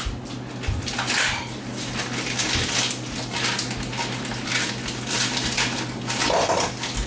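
Irregular clattering and crinkling at a kitchen sink as a plastic package of corn on the cob is pulled open and handled.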